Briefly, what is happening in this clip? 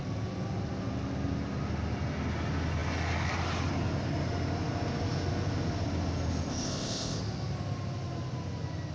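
Scania 113's straight-six diesel heard from inside the cab, running in gear down a long mountain grade so the engine holds the truck back; its pitch drifts slowly up and down. A few brief hisses break in along the way.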